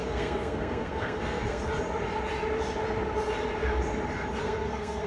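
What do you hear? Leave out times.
Interior of a BART Fleet of the Future rail car running.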